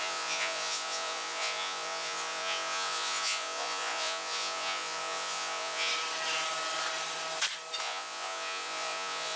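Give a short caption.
Pneumatic brad nailer firing single shots into hardwood framing.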